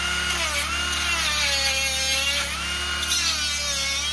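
Cordless DeWalt 20V die grinder grinding wood with a small bit, its motor whine dipping and recovering in pitch over and over as the bit is pressed in and eased off.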